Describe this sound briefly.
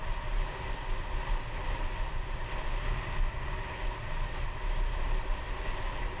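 Bicycle riding on a paved trail: wind buffeting a handlebar-mounted camera's microphone as a deep, steady rumble over the hiss of tyres rolling on the surface.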